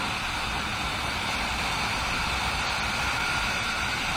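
Steady rush of wind and road noise from a Yamaha R15 V3 motorcycle riding at cruising speed, its single-cylinder engine running underneath.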